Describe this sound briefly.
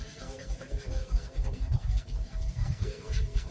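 Hands scrubbing shampoo lather into a wet dog's short coat: rapid, uneven rubbing strokes with soft low thuds.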